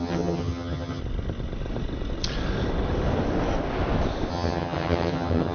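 Strong wind buffeting the microphone in flight through stormy, turbulent air, with a paramotor engine running underneath. A single sharp click about two seconds in.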